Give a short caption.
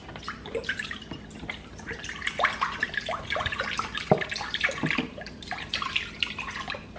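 Chicken broth pouring and splashing from a carton into a slow cooker's crock, with scattered clicks and knocks from handling the carton.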